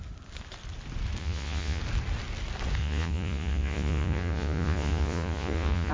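Wind buffeting an action camera's microphone and knobby tyres rolling over dirt while a mountain bike is ridden down the trail: a steady low rumble with scattered light clicks and rattles. A short rising-and-falling vocal sound comes in at the very end.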